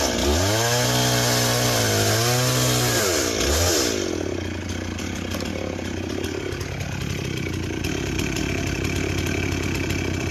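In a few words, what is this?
chainsaw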